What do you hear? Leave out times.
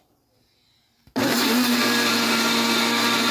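Arno countertop blender mixing a liquid batter of eggs, coconut milk, oil, sugar and salt, run in three pulses.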